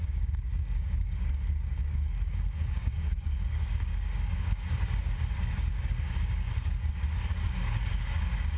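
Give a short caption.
Car driving along a cracked concrete road, picked up by a camera mounted on the car's bodywork: a steady, loud low rumble of road and wind noise.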